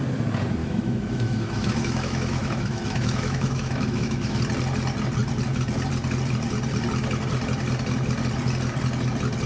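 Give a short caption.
Freshly rebuilt Volvo Penta 5.7L GXi-J marine V8 revved by hand at the throttle.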